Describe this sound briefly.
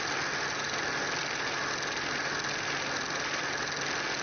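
Steady mechanical running noise with hiss and a faint hum, typical of an 8mm film projector running while silent home-movie reels are transferred.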